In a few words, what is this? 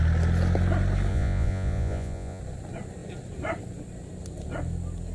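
dog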